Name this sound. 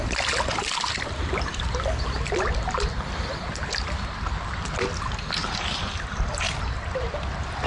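stream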